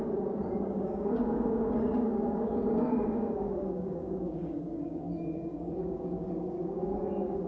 Haunting Arizona Wind 2021
A haunting wind in southern Arizona with windchimes. Recorded at an alpaca farm.
haunting, wind, wind-chimes, field-recording, desert